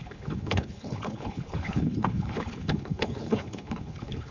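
Two oars being pulled through the water in a rowing boat: irregular knocks and clunks of the oars working in their metal rowlocks over the wash of the water, with some wind on the microphone.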